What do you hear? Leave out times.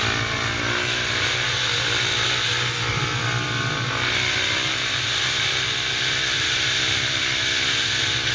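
Single-cylinder four-stroke Yamaha sport quad engine accelerating hard through the gears.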